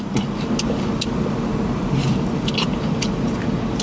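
Steady low hum inside a car cabin, with a handful of short, sharp crunching clicks as crispy fried chicken wings are chewed.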